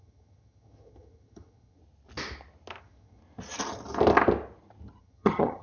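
Diagonal cutters biting through a black lamp cord, with a crunching cut a little after halfway that is the loudest sound. A few light knocks of handling come before it, and a sharp knock follows near the end.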